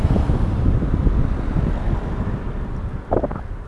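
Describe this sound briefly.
Wind buffeting the microphone of a Niceboy Vega X Pro action camera whose wind-noise filter is off, a dense low rumble from riding speed.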